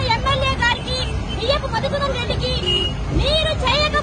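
A woman shouting in a high-pitched, strained voice in short bursts, over a steady low rumble of traffic.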